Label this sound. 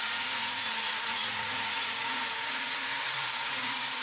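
power tool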